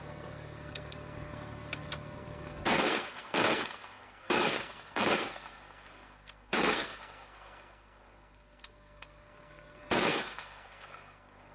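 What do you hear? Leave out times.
Military rifles firing single shots from a line of prone shooters.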